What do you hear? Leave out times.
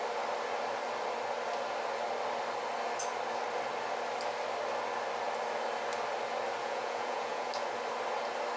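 An electric fan running with a steady whir and a low hum.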